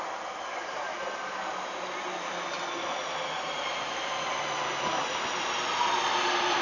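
Class 323 electric multiple unit running in along the platform, its traction motors whining in several tones that fall in pitch as it slows. Wheel and rail noise grows louder as it draws close and passes.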